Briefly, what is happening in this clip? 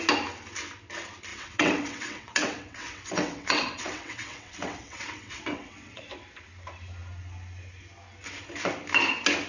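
Metal spoon scraping and clinking against a small metal kadai as dry red chillies are stirred and roasted over a gas flame.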